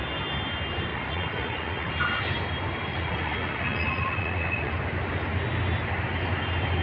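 Pakistan Railways HGMU-30R diesel-electric locomotive approaching at the head of a passenger train. Its engine and running gear make a steady low rumble that grows slowly louder as it nears.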